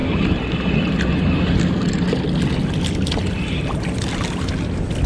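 Spinning reel being cranked steadily as a hooked fish is reeled in, under a constant wind rumble on the microphone.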